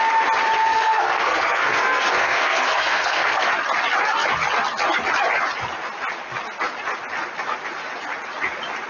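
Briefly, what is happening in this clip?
Audience applauding.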